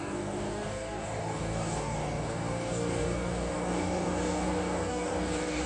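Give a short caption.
Mercruiser MPI sterndrive boat engine throttled up from idle.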